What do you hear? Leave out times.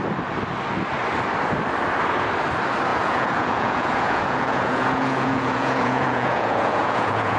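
Steady road traffic.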